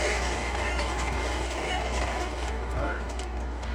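Water hissing through an A. O. Smith reverse osmosis system's filter housings and tubing as the feed water is turned on for its pressure test, a steady rush that slowly fades.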